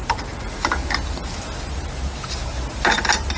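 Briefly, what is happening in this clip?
Metal clicks and clinks of brake shoes, return springs and a screwdriver being handled on a drum-brake backplate during shoe fitting.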